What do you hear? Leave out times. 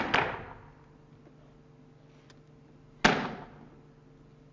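Sharp percussive strikes echoing in a hall: a quick run of about seven.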